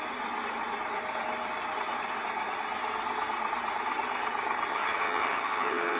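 Chevrolet 327 small-block V8 (a 1962 Corvette engine with a four-barrel carburetor and solid-lifter cam) running in a T-Bucket hot rod, growing a little louder toward the end.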